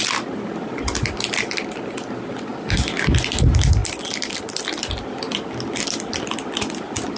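Crinkling and crackling of a metallic anti-static shielding bag as a new laptop hard disk is unwrapped and slid out of it. The handling is loudest about two and a half to three and a half seconds in.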